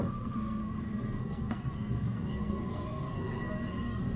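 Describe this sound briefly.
Siemens Avenio low-floor tram running on track: a steady low rumble, an electric drive whine that slides up and down in pitch, and irregular knocks as the wheels run over rail joints and switches.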